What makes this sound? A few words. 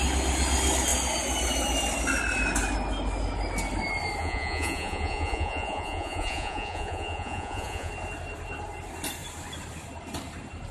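freight train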